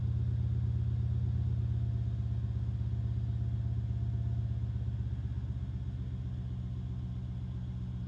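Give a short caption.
Mercedes-Benz CLS550's M278 4.7-litre twin-turbo V8, straight-piped by a muffler delete, idling deep and loud after a cold start, the note slowly quieting.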